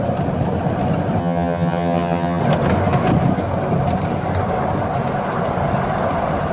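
7¼-inch gauge miniature train running, heard from a passenger car: a steady rumble of wheels on rail with a hum from the Class 47 replica locomotive. A few clicks and a knock come about two and a half to four and a half seconds in.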